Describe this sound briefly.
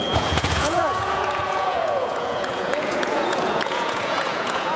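Indistinct voices echoing in a large sports hall.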